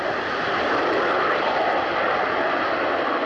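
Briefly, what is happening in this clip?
Military aircraft engine noise, loud and steady, its hiss fading at the top end as the aircraft passes.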